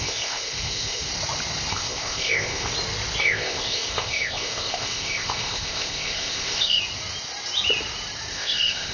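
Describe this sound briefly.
Birds chirping in many short calls over a steady high-pitched hiss of outdoor ambience.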